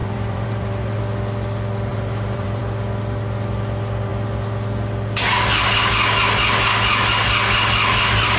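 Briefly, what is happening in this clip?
Pressure washer running.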